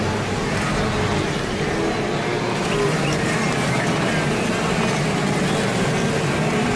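Wildebeest herd crossing a river and scrambling up the bank: a steady, dense din of many animals moving through water and onto the bank, a little brighter from about three seconds in.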